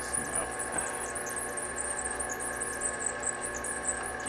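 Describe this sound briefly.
Metal lathe running steadily.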